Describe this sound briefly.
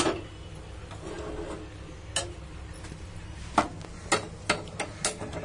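Stainless steel cooking pot being handled and set on a gas burner.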